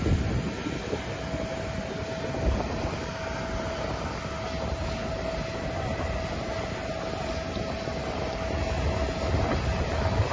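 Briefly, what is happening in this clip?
Jet airliner running on the apron.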